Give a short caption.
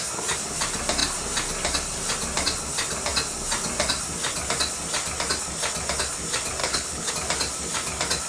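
Stuart Twin Victoria model twin-cylinder mill engine running on compressed air: fast, regular ticking of its exhaust beats and valve gear over a steady faint hiss.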